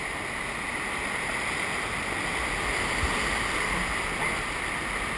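Whitewater rapid rushing around an inflatable raft: a steady noise of churning water that grows a little louder midway.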